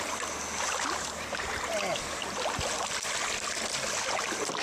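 Shallow river water splashing and sloshing as a person steps out of a canoe and wades through it, in several separate splashes, the loudest near the end.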